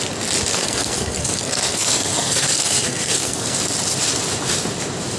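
Black plastic courier bag crinkling and crackling as it is torn open and the boxed laptop cooler is pulled out of it, in a run of short, sharp rustles.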